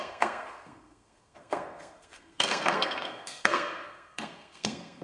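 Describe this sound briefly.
A red plastic insert ring being lifted out of a router table's insert plate and set down with tools on the tabletop.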